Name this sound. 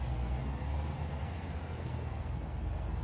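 truck engine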